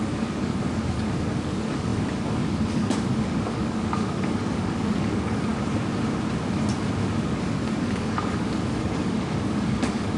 TherapiaRd. London, UK - Therapia Drizzle
Early morning drizzle at my windowsill. Recorded with a pair of DPA4060s and a Marantz PMD661.